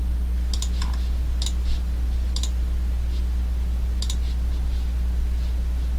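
Several faint computer mouse clicks spaced irregularly over a low steady electrical hum, close to silence.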